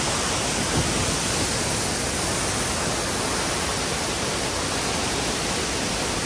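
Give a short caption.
The Rhine Falls' whitewater rushing with a steady, dense noise.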